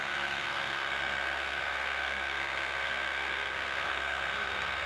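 Hitachi DH26PF 1-inch SDS Plus rotary hammer drilling into a concrete block with a masonry bit. It spins up at the start, then runs at a steady pitch under load.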